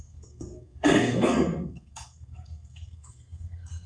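A single short, loud cough about a second in, over a low steady hum.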